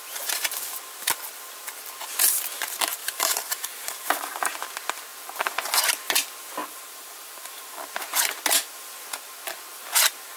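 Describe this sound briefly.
Foil trading-card booster pack crinkling as it is handled and torn open.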